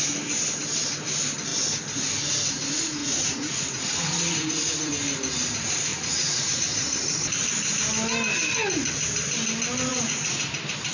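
Several people breathing rapidly and forcefully in a rasping, pulsing rhythm, with wavering moans and cries that rise and fall over it, louder near the end.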